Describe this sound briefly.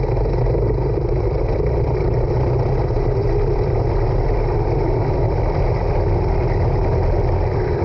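Racing kart engine running loudly and steadily at racing speed, heard from a camera mounted on the kart itself.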